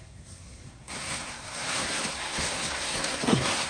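Crumpled brown kraft paper packing being rustled and pushed aside by hand, starting about a second in.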